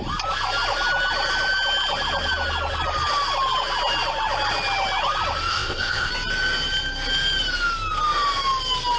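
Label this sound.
police siren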